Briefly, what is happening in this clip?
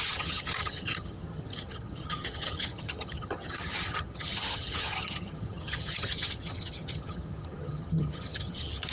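Sheets of red craft paper being handled and rustled, and a pen scratching as it traces around a paper template.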